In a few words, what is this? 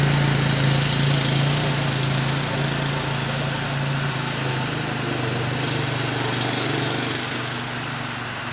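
ATV engine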